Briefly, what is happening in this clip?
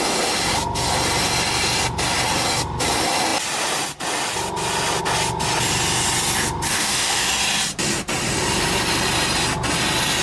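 Airbrush spraying paint: a steady hiss of air, broken by short pauses several times as the trigger is let off, over a steady machine hum.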